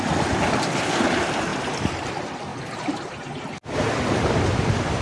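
Sea waves washing against shore rocks, with wind on the microphone. The sound cuts out for a moment about three and a half seconds in.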